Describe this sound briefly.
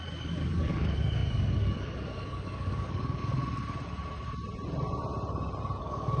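Royal Enfield Bullet motorcycle's single-cylinder engine running as it is ridden, a steady low rumble.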